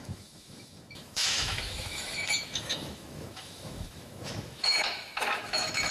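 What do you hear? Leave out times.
Bolts being pulled out of a cast-iron Goldens' No. 1 cane mill and handled, with a series of metal clinks and clanks.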